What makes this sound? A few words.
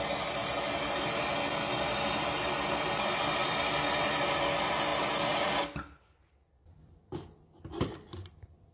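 gas torch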